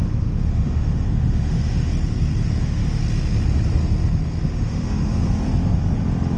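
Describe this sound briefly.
ATV engine running under way on a trail, a dense low rumble with its pitch shifting up and down as the throttle changes.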